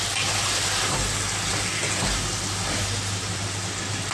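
Chopped tomatoes and spices sizzling in hot oil in a metal pan as they are stirred with a metal spoon. The spoon knocks against the pan a few times, loudest near the end.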